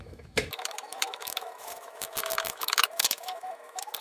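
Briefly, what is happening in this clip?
Wrench and metal fittings clicking as the fuel filter's mounting bracket is unbolted. A few separate clicks come over a low hum.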